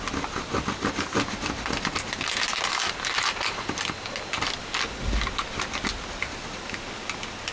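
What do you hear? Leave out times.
Pencil scratching on baking paper in short runs of quick strokes, tracing an outline, with a few dull knocks in between.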